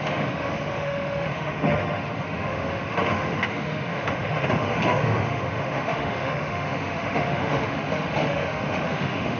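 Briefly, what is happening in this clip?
Diesel engines of a grapple excavator and a logging truck running, with scattered sharp knocks of logs being handled.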